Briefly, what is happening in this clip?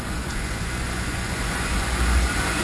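Off-road vehicle driving slowly over a rocky dirt trail: a steady low engine rumble with uneven jolts and an occasional sharp knock as it crawls over rocks.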